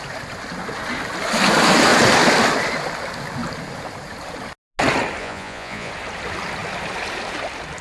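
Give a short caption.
Small sea waves washing in over rocks and a pebble beach.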